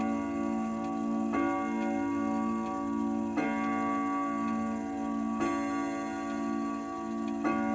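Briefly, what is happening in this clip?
Grandfather clock striking the hour on its chime rods.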